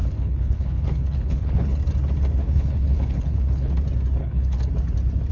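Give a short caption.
Engine and road noise heard inside a moving vehicle: a steady low rumble.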